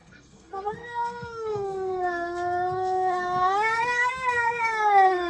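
A cat yowling: one long, wavering, drawn-out call starting about half a second in, rising in pitch midway and then falling. It is a warning yowl at another cat it is squared off against.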